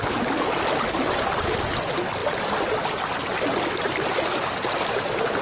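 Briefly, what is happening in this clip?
River water running steadily, a continuous rushing noise.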